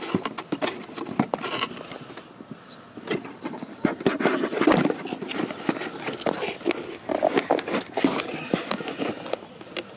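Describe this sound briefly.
Close handling noise of small car parts: rustling, scraping and clicking.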